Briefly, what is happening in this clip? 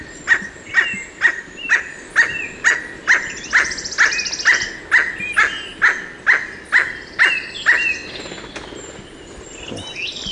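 Emerald toucanet calling.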